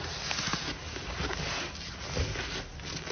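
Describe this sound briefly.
Fresh snow being chewed: irregular crisp crunches and clicks.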